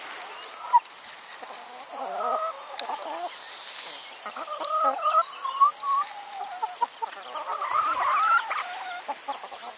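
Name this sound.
chicken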